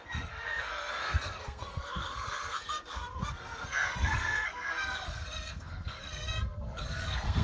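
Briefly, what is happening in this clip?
Gamefowl roosters crowing and chickens clucking, many calls overlapping, over a steady low rumble.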